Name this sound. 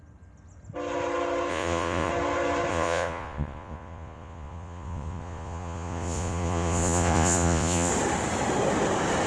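train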